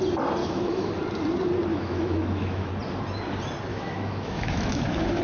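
A dove cooing outdoors in a few low, arching hoots, over a steady low hum, with a sharp click about half a second in. Wind noise on the microphone rises near the end.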